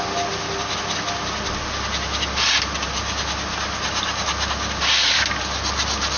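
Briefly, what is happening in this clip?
Scratchy rubbing strokes on a sketchbook page as a wax-crayon drawing is worked over by hand.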